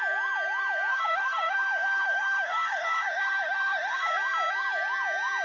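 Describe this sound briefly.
Several ambulance sirens sounding together. Slow rising-and-falling wails overlap a two-tone siren stepping between two notes.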